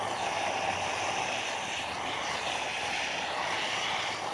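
Small handheld jewelry torch flame burning with a steady hiss while it heats brass settings for soldering.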